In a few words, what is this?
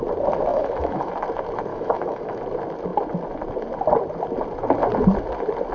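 boat on water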